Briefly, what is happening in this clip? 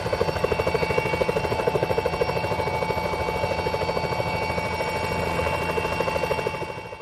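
Helicopter turbine whine and rotor noise heard from inside the cabin, running steadily.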